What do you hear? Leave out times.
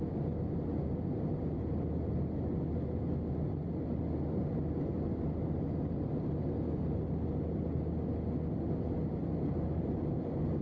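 Steady cabin noise of an Airbus A320 in flight, heard from a window seat: jet engines and airflow blend into a deep, even rumble with a faint steady hum.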